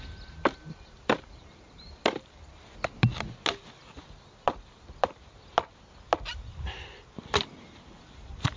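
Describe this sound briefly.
Hatchet chopping and splitting kindling on a wooden block.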